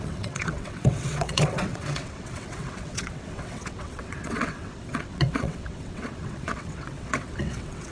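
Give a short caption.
A person chewing and biting fried instant noodles and fried egg, soft and close.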